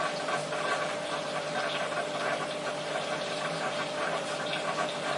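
Water running and splashing in a marine sump aquarium, over a steady hum from its pumps.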